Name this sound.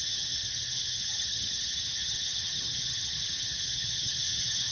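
insects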